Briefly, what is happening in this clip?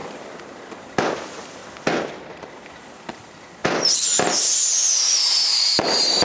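World Class Fireworks Graffiti, a 200-gram 15-shot consumer firework cake, firing.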